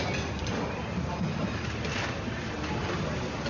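Busy food-stall background noise, a steady clatter-filled din with a few short sharp clinks of crockery.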